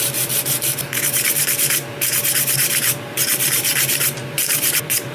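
Coarse 100-grit hand nail file rasping in rapid back-and-forth strokes over a gel nail, grinding the gel coating down, with a few brief pauses. A steady low hum from the nail-dust extractor fan runs underneath.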